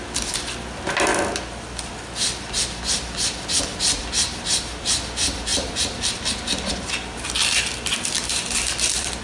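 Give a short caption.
Scissors snipping through thin cardboard: a run of small, quiet cuts.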